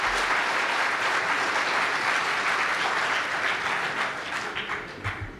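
Audience applauding steadily, then thinning out and fading over the last second or two.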